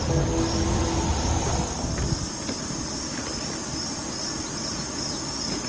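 Outdoor insect chorus of crickets or katydids: a steady, evenly pulsing high chirp that keeps on throughout. A low rumble underneath fades out about one and a half seconds in.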